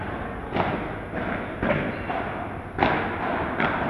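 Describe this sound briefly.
Padel ball hit back and forth with solid paddle rackets, bouncing off the court and glass walls.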